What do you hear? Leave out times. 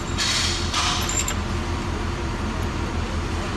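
Steel tools clinking on an engine block as a piston wrist pin and a head bolt are set on a cylinder sleeve.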